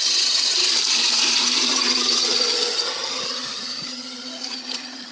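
Radio-controlled scale Pitcairn PCA-2 autogyro model flying past overhead, its motor and propeller making a high-pitched whine. The whine swells to its loudest about one and a half seconds in and then fades as the model moves away.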